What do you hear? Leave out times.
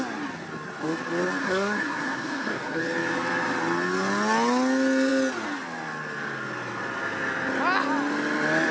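Arctic Cat ZR 600 snowmobile's two-stroke engine running under way, its pitch rising and falling many times as the throttle is opened and eased off. In two short stretches the pitch wavers rapidly.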